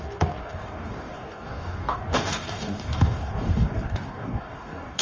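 Basketball thumps during a shooting drill: three separate hits as the ball is passed, caught and bounced on the court. The loudest comes about three seconds in.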